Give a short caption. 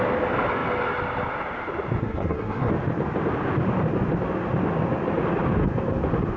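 An electric locomotive hauling a regional train passes with a steady whine.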